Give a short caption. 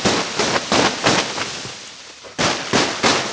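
A hand striking the underside of a snow-laden plastic tarp roof from inside, a quick irregular series of sharp slaps and pops with a hiss between hits as the snow is knocked loose.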